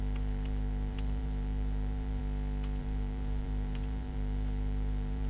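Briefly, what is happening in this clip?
Steady electrical mains hum, with a few faint, separate clicks of computer keyboard keys being typed.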